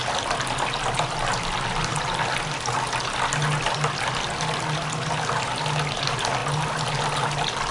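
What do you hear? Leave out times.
Tabletop bamboo fountain running: a thin stream of pumped water falls from a bamboo spout onto pebbles in a bowl, making a steady trickling splash.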